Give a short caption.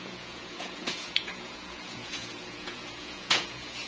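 Bubble wrap and plastic packaging crinkling and clicking as a wrapped parcel is handled and shifted on a table. Several sharp, scattered clicks, the loudest late on, sit over a low steady hum.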